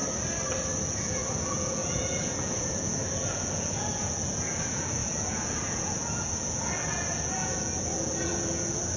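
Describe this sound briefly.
Steady, high-pitched drone of a summer insect chorus.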